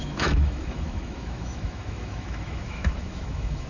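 Front door being shut and locked: a sharp thump about half a second in, then a lighter latch click near three seconds, over a low background rumble.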